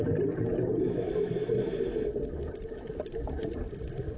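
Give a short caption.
Scuba diver breathing through a regulator, heard underwater.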